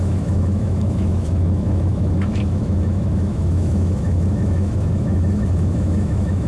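Salvamento Marítimo rescue launch's diesel engines idling alongside the quay: a loud, steady low drone.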